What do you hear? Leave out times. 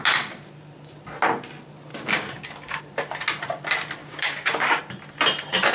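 Small metal screws being worked out of a switch-mode power supply's metal case with a screwdriver and set down, giving irregular metallic clicks and clinks of metal on metal.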